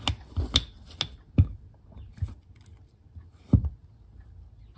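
Steel gears on a BSA Fury SS gearbox layshaft clicking and knocking against each other and the shaft as a gear is worked onto the splines, in irregular sharp taps with two heavier knocks about a second and a half and nearly four seconds in. The gear is not going on properly.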